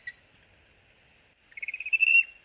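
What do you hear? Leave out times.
Penguin chirping: three bouts of four or five high, slightly rising chirps each.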